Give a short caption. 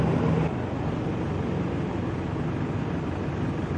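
A motor vehicle's engine running steadily.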